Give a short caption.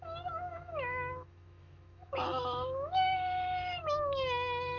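A high-pitched voice singing for a sock puppet in short, drawn-out phrases without clear words, its held notes sliding down in pitch, with brief pauses between phrases.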